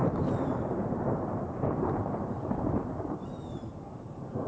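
Thunder rolling on without a break: a constant low rumble and roar, swelling and easing but never stopping.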